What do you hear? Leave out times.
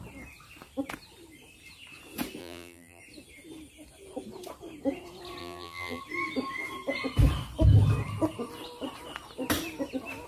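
Chickens clucking and calling throughout, with three heavy thuds, the loudest sounds, as oil palm fruit bunches are thrown into a dump truck's bed, and a few sharp knocks in between.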